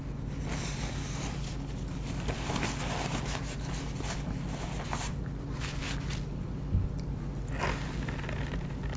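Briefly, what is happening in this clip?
A paper napkin rustling and crinkling in the hands as it is pulled out, handled and folded, in irregular bursts.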